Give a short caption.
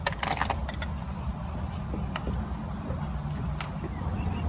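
Small metal parts of a brass water pressure regulator knocked and clicked while being fitted by hand.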